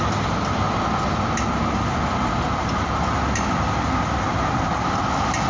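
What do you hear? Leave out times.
A low-floor articulated tram runs past close by on street rails.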